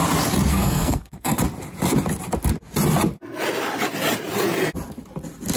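A cardboard shipping box being opened: a blade cutting through packing tape, then irregular scraping and rubbing of cardboard as the flaps are opened and the contents are pulled out.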